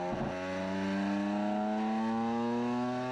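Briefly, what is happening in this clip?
Minarelli AM6 two-stroke single, kitted to 100cc with a 2Fast cylinder, making a first full-throttle power run on a motorcycle dynamometer.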